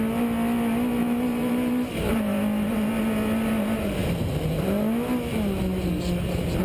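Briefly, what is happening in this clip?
Rally car's engine under hard load while racing on a dirt track, held at high revs along the straight.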